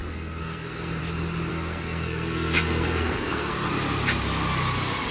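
A steady low motor hum that grows a little louder about one and a half seconds in, with two sharp clicks about a second and a half apart midway.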